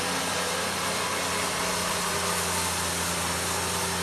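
Ventrac 4500Y compact tractor's diesel engine running steadily as its front rotary power broom sweeps snow, a constant low hum with a hissing noise over it.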